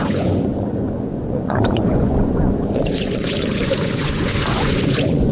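Lake water sloshing and splashing against an action camera held at the waterline by a swimmer: a steady low rumble, a few small clicks near two seconds in, and a louder splashy hiss from about three seconds in.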